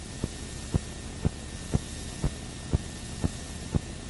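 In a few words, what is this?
clicking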